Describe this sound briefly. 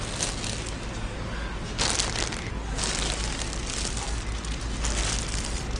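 Plastic-wrapped pillows crinkling and rustling in several short bursts as they are handled, over a faint steady low hum.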